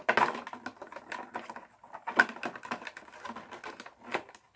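Irregular light clicks and rustles of a cardboard collectible-figure box and its figure being handled, with one sharper click a little under two and a half seconds in.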